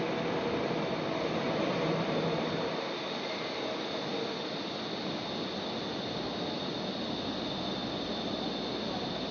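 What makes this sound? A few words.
metro train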